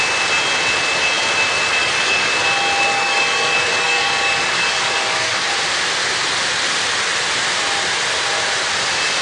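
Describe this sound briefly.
O-gauge three-rail model trains running around the layout: a loud, steady rolling rumble of wheels on the track.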